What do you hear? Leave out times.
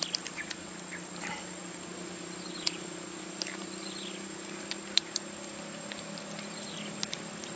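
Insects giving a steady high-pitched drone, with scattered faint clicks and a few short chirps over it.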